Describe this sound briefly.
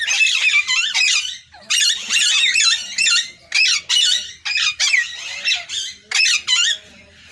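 A flock of Alexandrine parakeets calling: many short, high-pitched calls overlapping in quick bursts.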